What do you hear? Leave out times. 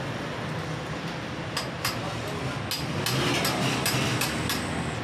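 Steady street and workshop background noise.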